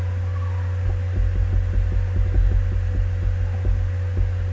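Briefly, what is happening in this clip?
A steady low hum.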